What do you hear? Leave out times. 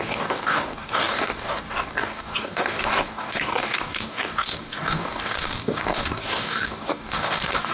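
Close-miked eating: bites and chewing of a burger and curly fries, with sharp crunches coming irregularly throughout.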